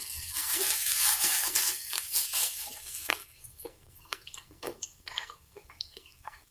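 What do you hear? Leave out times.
Close-miked eating.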